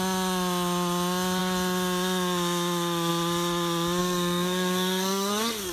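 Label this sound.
chainsaw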